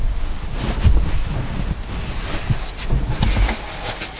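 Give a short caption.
Bedding being handled in a small wooden cabin: a blanket and a folding foam sleeping mat rubbing and scraping, with scattered knocks and bumps against wood.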